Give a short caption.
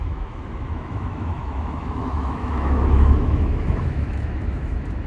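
Road traffic on a town street: vehicles passing.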